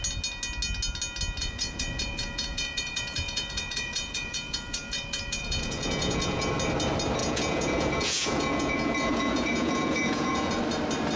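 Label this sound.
crossing bell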